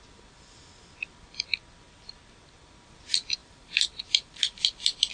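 Computer mouse scroll wheel ticking as a web page is scrolled down: a few faint ticks, then a quick run of about ten sharp ticks in the second half.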